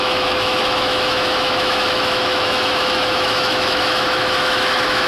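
Snowcat's engine running steadily and loudly under way, with one steady tone held through it.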